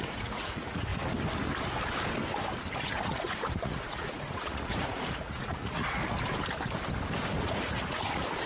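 A boat moving over choppy water, with wind buffeting the microphone and water splashing against the hull in uneven bursts.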